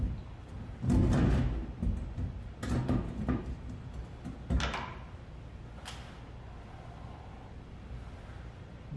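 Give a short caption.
Sheet-metal duct elbow being handled and pushed up against a ceiling: a series of hollow knocks and clunks.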